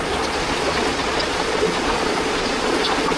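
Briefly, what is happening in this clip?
Steady rush of flowing water from a creek, with scattered small ticks and drips.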